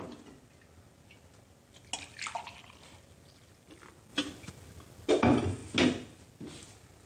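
Kitchen clatter: dishes and utensils being handled and knocking against a counter, a few scattered knocks with a louder run of clattering a little past halfway through.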